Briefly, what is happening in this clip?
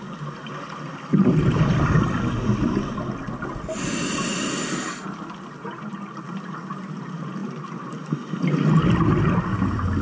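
Scuba regulator breathing heard underwater.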